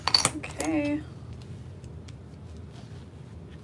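A quick flurry of sharp clicks and taps as plastic templates and vinyl pieces are handled on a cutting mat. About a second in comes a short hummed "mm" in a woman's voice.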